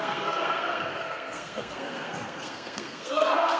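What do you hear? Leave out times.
Futsal ball being kicked and bouncing on a sports-hall floor, a few sharp thuds, under voices of players and spectators echoing in the large hall.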